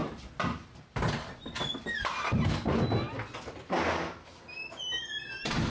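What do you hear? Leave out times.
A scuffle on a wooden floor: a run of irregular thumps and knocks.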